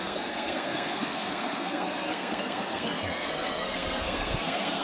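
Shallow river water rushing over rocks in a riffle, a steady rushing noise, with a few soft low thumps in the second half.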